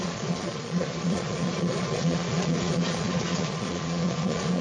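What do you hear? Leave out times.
Reef aquarium's water circulation running: a steady low hum from its pumps under a continuous churning, splashing rush of moving water.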